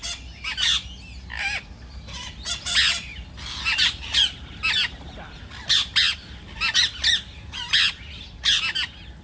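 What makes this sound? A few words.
parakeet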